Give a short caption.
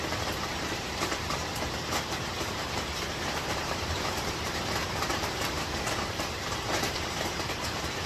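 Heavy rain falling steadily on a tent roof, heard from inside: a constant hiss scattered with many sharp drop ticks.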